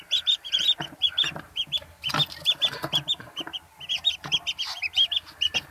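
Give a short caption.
Newly hatched ducklings peeping, quick runs of short high calls, with a few bumps among them.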